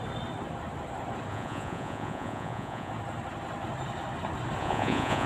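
Fuso tractor head's 10DC11 diesel engine running steadily at low speed as the truck and its flatbed trailer crawl through a tight turn on a muddy road.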